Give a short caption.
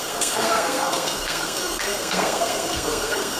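Steady hiss of a gas burner under a large steaming aluminium pot, with scattered knocks and clatter of kitchen utensils and pot lids, and voices talking in the background.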